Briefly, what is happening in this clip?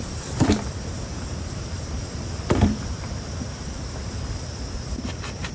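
Steady high-pitched chirring of jungle insects, with a few sharp clicks or knocks.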